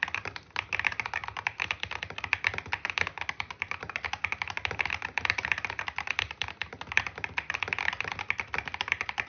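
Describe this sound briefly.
Mechanical keyboard with lubed Akko CS Lavender Purple tactile switches in a tape-modded case filled with polyfill and foam, typed on fast: a dense, unbroken run of keystrokes.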